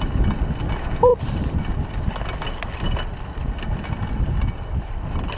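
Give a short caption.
Raleigh Ascent mountain bike riding over a rough dirt track: a steady rumble of tyres on loose dirt with the bike's chain and frame clicking and rattling over the bumps.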